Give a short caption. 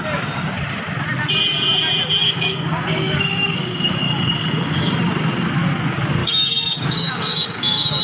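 Many voices talking at once against steady outdoor noise.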